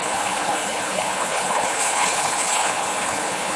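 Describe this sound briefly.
Canister vacuum cleaner running steadily, its motor hum under the rushing hiss of suction through a long extension wand.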